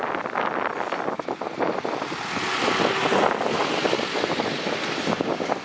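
Heavy construction machinery working: a dense, steady noise full of small crackles, louder and hissier for about a second around the middle.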